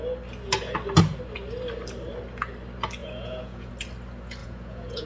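Metal chopsticks clicking and scraping against a nonstick frying pan as pan-fried dumplings are picked up, with chewing. There is one louder knock about a second in.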